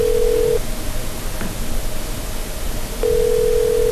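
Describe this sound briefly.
Telephone ringback tone.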